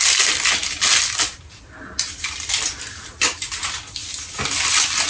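Aluminium highlighting foil crinkling as it is folded and pressed around a section of hair, in several short rustles with a quieter gap about two seconds in.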